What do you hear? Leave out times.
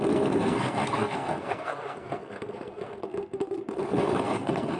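Hands rubbing and squeezing rubber balloons.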